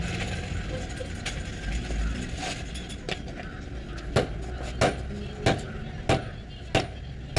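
Sledgehammer striking a red-hot knife blade on a steel anvil, sharp ringing blows at a steady pace of about one and a half a second, starting about halfway through. Before them a steady rushing noise slowly fades.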